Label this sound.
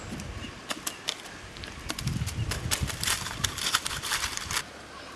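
leaf rustling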